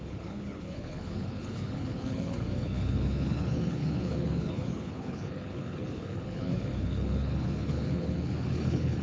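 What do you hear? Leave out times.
Interior sound of a LiAZ-5292.67 city bus running on compressed natural gas: engine and running gear running steadily as it drives.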